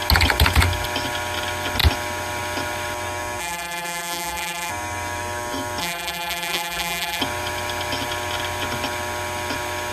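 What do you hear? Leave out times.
Steady electrical hum of a computer starting up.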